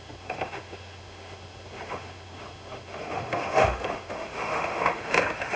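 Tabletop handling noises: scattered light taps, then rustling of a small paper bag with a few sharp knocks, loudest in the last few seconds.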